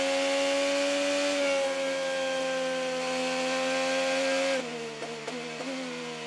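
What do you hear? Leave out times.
Chevrolet 2.2-litre twin-turbo V6 IndyCar engine heard onboard at full throttle on a flying lap.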